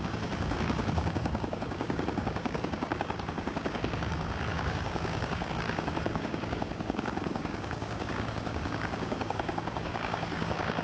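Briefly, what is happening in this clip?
Bell UH-1 Huey helicopters running close by, their main rotors beating in a fast, steady chop.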